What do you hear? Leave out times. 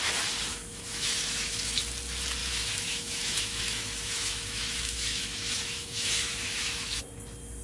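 Bacon grease sizzling on a hot Blackstone flat-top griddle while it is wiped with a paper towel and burger buns are pressed down to toast, with a faint steady hum underneath.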